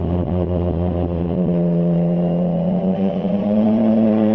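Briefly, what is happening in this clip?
Yamaha MT-09's inline three-cylinder engine through a Yoshimura R55 slip-on exhaust, heard from the rider's seat.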